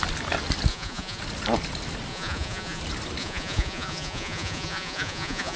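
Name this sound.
duck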